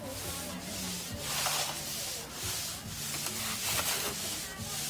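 Slushie machine running: glass soda bottles turning in a tub of crushed ice, the ice scraping against the glass in a rhythmic swish about twice a second.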